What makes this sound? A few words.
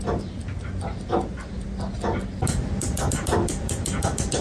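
watch winding mechanism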